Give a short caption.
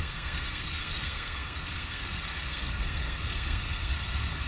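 Motorcycle engine running steadily while cruising, with wind and road noise.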